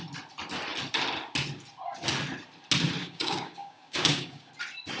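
Basketballs shot in quick succession at a home arcade basketball hoop game: repeated thuds of balls striking the backboard and rim and dropping back onto the netted return ramp, about one to two a second.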